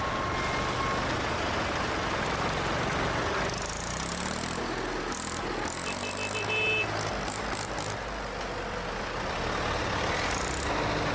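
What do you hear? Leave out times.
Tractor engines running as tractors drive past one after another, a steady low engine drone whose pitch shifts as different machines pass. A few short higher tones and clicks sound over it.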